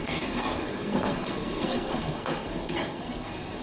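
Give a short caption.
Steel slotted spoon clinking against the iron kadhai and a steel plate as fried lauki kofte are lifted out of the oil: about half a dozen sharp clinks.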